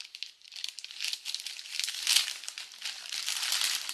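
Gift wrapping paper being torn and crumpled by a child's hands as a present is unwrapped, a crackly rustling that grows louder after about a second.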